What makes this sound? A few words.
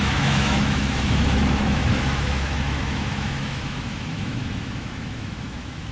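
fireworks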